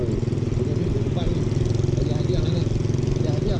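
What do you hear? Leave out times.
Small motorcycle engine running steadily at low speed close ahead, heard from a bicycle's handlebar camera over a constant rumble of wind and road noise.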